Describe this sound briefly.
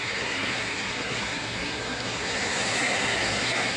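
Car tyres hissing on a wet road as traffic passes, the hiss swelling and fading a few times over a steady low hum of engines, with a continuous background hiss beneath.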